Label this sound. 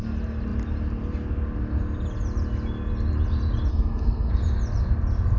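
engine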